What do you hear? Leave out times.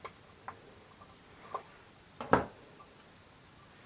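Small scattered clicks and taps of a screwdriver and hands working the screw terminal block of a plastic fire-alarm sounder.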